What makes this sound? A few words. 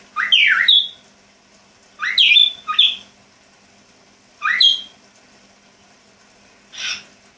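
parrot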